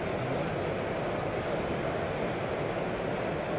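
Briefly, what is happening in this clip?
Steady crowd noise in a large hall: many overlapping, indistinct voices blending into one continuous background sound.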